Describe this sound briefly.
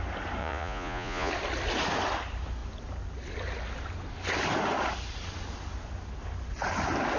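Small sea waves breaking and washing up the shore in several separate surges.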